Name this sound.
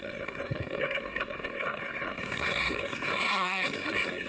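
chainsaw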